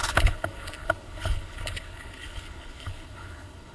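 A downhill mountain bike rolling over a dirt trail, heard faintly from a helmet camera: scattered clicks and rattles from the bike over a low rumble of wind on the microphone.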